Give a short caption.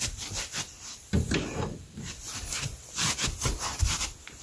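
Muffled footsteps of a person walking in socks on carpet, with scattered soft knocks and rustling.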